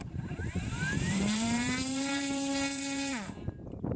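Electric motor and propeller of a large RC scale glider spinning up with a rising whine, holding a steady pitch for about a second, then cut off sharply so the pitch drops away. The model stays on its launch trolley, so this is a run-up on the ground.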